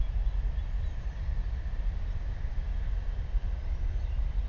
19:00 Berlin, Buch, Mittelbruch / Torfstich 1